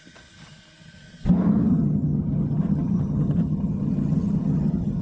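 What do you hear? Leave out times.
Propane burner on a homemade metal-melting furnace being fired up.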